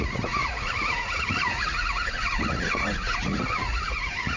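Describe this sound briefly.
Steady wind rushing over an action-camera microphone, with choppy water slapping against an inflatable boat's hull.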